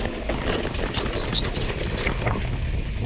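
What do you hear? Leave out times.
Wind buffeting the microphone while a mountain bike descends a dirt trail. The bike's tyres and frame rattle and clatter over rough ground the whole way.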